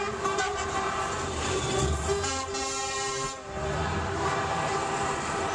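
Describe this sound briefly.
Lorry air horns sounding again and again, often overlapping in long held tones, as a line of articulated lorry tractor units drives slowly past, over the running of their diesel engines.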